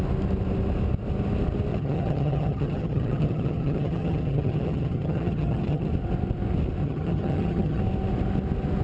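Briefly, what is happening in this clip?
Onboard sound of a Locost club race car's engine held at high revs while racing, with the pitch shifting a little as it goes through the gears and corners.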